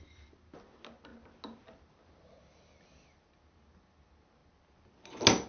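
A few light wooden clicks and taps as a hammer handle is handled and set in a bench vise, then one sharp knock about five seconds in.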